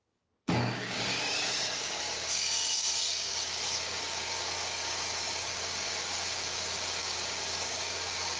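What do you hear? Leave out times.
Table saw switched on, running steadily, and making two miter cuts through small wooden pieces on a sled; each cut brings a louder, hissing rasp.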